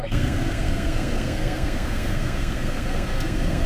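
Steady rumble and hiss of motor-vehicle noise, starting abruptly just after a spoken word and holding level.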